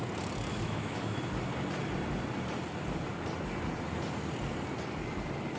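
Concrete pump truck running under load, pumping concrete through a hose laid on the slab. Its drone is loud and steady, with a low pulse about twice a second.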